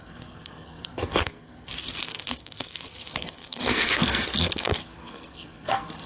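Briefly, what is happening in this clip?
Crinkling and crackling of the reflective foil covering a wooden beehive lid as it is worked loose by hand.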